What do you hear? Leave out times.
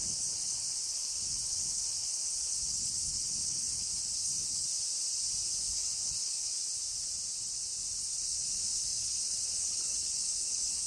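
Summer cicadas droning in a steady, shrill, high-pitched chorus, with gusts of wind rumbling on the microphone underneath.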